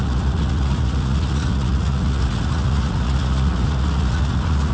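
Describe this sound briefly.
Peanut threshing machine running steadily under load: a deep, even drone with a broad rushing noise over it.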